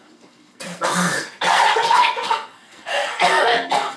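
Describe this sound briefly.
Coughing fits from ground cinnamon caught in the throat: several harsh coughs come in bursts, with short breaths between them.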